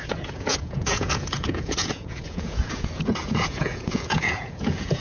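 Scattered clicks, knocks and scrapes of a gloved hand working parts into place around a throttle body in an engine bay, with the sharpest knock about four seconds in.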